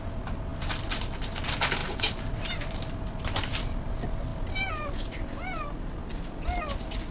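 Plastic bag crinkling and rustling as a cat noses into it, then a domestic cat meows three short times about a second apart, each call rising then falling in pitch.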